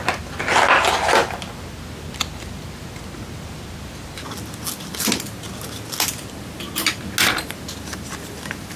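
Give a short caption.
Cardboard makeup packaging being handled: irregular crinkling and rustling in short bursts with light clicks.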